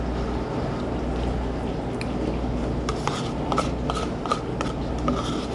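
Light clinks and scraping of cutlery against a dish, scattered small clicks over a steady low hum.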